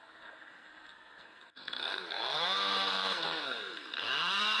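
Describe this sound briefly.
A quiet steady drone with small knocks.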